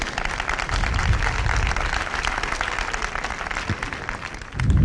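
Audience applause, many hands clapping fast, thinning out near the end.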